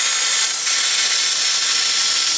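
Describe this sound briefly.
3000 W Senfeng SF6035T fiber laser pipe cutter cutting a steel I-beam: a loud, steady hiss of gas jetting from the cutting nozzle, with a faint steady tone underneath.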